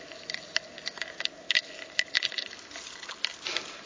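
Irregular sharp clicks and taps, several a second: small hermit crabs' snail shells knocking against a plastic dish and against each other as they scuffle. A faint steady hum lies underneath.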